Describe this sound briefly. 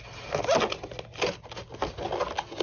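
Doll packaging of cardboard and clear plastic being handled and worked open, with irregular crinkling, crackling and tearing.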